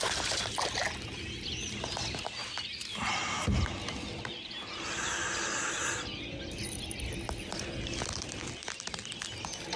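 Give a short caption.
Clicks and knocks of a spinning reel and rod being handled as a small bass is reeled in and landed.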